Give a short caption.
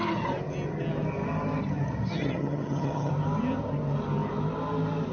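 Drift cars sliding sideways with the tyres skidding and screeching, the engines revving up and down again and again as the throttle is worked through the slide.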